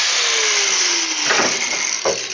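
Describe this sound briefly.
Handheld angle grinder cutting through steel rebar.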